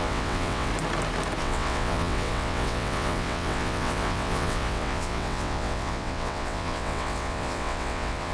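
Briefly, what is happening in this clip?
Heavy rain falling steadily, a dense even downpour with scattered close drop ticks.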